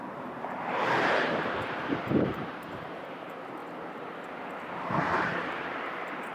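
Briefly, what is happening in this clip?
Road traffic passing close by.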